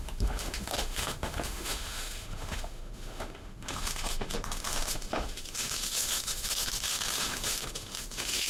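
Plastic wrapping on a sealed trading-card box crinkling and tearing as it is unwrapped by hand, with a louder stretch of crackling about four and a half to eight and a half seconds in.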